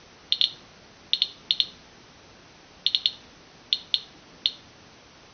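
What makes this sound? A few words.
Geiger counter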